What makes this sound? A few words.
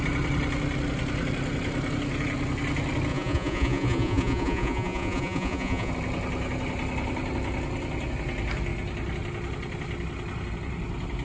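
excavator engine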